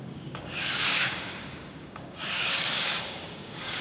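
Chalk scraping on a chalkboard as lines are drawn: three long hissy strokes, the first about half a second in, the others near the middle and end.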